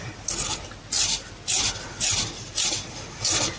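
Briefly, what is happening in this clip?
Wax-based colour pencil being turned in a small metal two-hole hand sharpener.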